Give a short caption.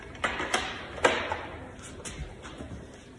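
Scattered faint clicks and knocks as an angle grinder fitted with a toothed saw blade is handled and set against a wooden stair, its motor not running.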